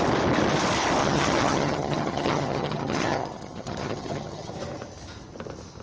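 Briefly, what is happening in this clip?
Wire shopping cart rolling over parking-lot asphalt, its wheels and metal basket rattling continuously.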